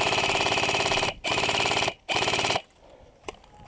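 Systema PTW electric airsoft rifle firing three full-auto bursts close to the microphone: a long burst of about a second and a quarter, then two shorter ones, each a rapid, even rattle of shots.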